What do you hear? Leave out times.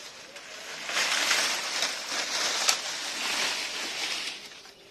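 Dry banana leaves and brush crackling and rustling as they are pulled apart by hand.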